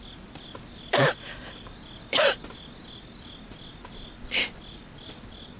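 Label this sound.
cough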